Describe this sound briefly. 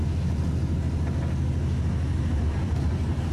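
Interior running noise of a Stadler Citylink tram-train at about 80 km/h: a steady low drone from the drive over wheel and track rumble.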